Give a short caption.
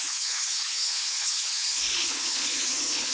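Gravity-feed spray gun spraying automotive clear coat onto wooden drawer fronts, hissing in passes.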